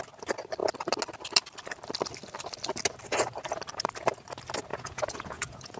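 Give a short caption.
Close-up eating sounds of rice and curry eaten by hand: irregular wet smacking and chewing clicks, with the squelch of fingers mixing rice into the curry.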